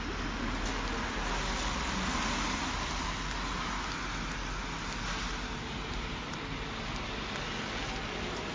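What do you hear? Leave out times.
Street traffic on a wet city road.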